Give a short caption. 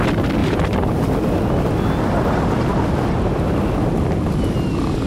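Low, steady rumble of wind and tyre noise from a golf cart riding along a paved cart path, with a few faint ticks.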